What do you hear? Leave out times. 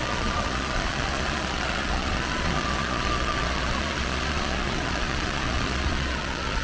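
Steady rushing roar of a dam's flood discharge and the swollen river below it.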